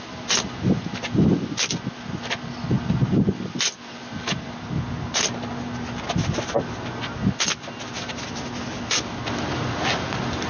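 Two loaded Glock .40 pistol magazines with base-plate extensions dropped again and again onto concrete, each landing a sharp clatter: about eight hard impacts a second or so apart, with lighter ticks between. It is a drop test of the magazine extensions, run until one breaks.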